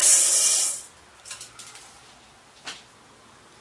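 Dry glutinous rice grains poured from a bowl into a pot, a hiss of falling grains that stops about a second in. A couple of faint clicks follow.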